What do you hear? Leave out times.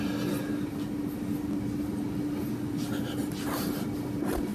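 Rustling and handling noise around a phone lying face up.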